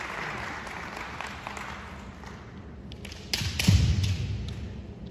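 Applause dying away, then bamboo shinai clacking together in a quick exchange of kendo strikes, with a heavy thump from a stamping foot on the hardwood floor about three and a half seconds in, the loudest sound.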